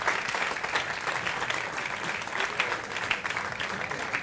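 Audience applauding, many hands clapping at once and slowly dying down.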